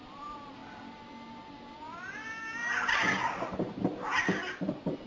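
A domestic cat yowling: one long drawn-out call that rises in pitch about two and a half seconds in, then breaks into several short, harsh cries.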